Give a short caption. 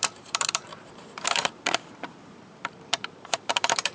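Sharp clicks and light rattles in several short clusters, from small steel hardware being handled: flat washers, spacers and a lug nut for pulling a new wheel stud into the hub.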